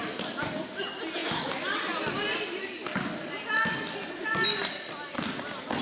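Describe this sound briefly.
A basketball being dribbled on a gym floor, bouncing again and again, amid players' footfalls and people's voices in a large hall.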